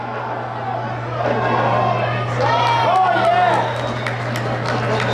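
Field-level ambient sound at a football game: distant voices of players and people on the sideline, with a couple of pitched shouts about halfway through. A steady low hum runs underneath, and scattered sharp clicks come in the second half.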